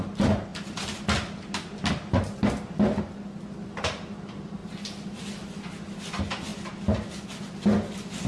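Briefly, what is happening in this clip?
A small dog rummaging at a plastic kitchen trash bin, pawing and bumping it, making irregular knocks, clatters and rustles.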